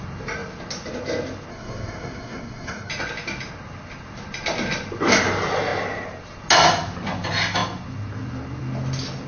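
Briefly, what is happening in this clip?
Metal chandelier chain and fixture clinking: scattered sharp metallic clicks, a few louder than the rest, as a chain link is worked onto the ceiling mount by hand.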